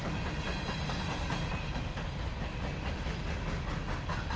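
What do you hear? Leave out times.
Empty steel coal hopper cars of a long unit freight train rolling steadily past, their wheels clicking in an even stream over the rail joints above a low steady rumble.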